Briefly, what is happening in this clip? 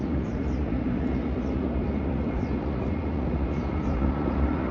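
Boeing 777-300ER's GE90 turbofan engines running at low thrust as the jet rolls slowly on the runway.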